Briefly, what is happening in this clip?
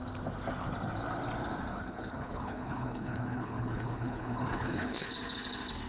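A small 2000 Chevrolet Metro sedan pulling in and parking, with a steady high-pitched squeal over the low hum of its engine.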